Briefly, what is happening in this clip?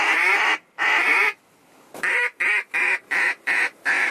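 A hunter's duck call blown in runs of loud quacks.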